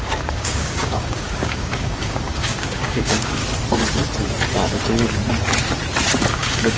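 Scattered light clicks and crinkles of a thin clear plastic cup and bag as a baby macaque handles them, with faint voices in the background from about two and a half seconds in.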